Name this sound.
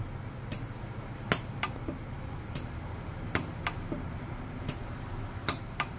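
pulse arc welder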